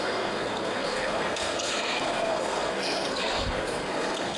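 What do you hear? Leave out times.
Arena ambience at a basketball game: a basketball being dribbled on the hardwood court, with scattered sharp bounces, and sneakers squeaking, over steady crowd chatter.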